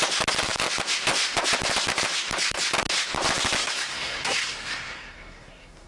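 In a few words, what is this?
firecracker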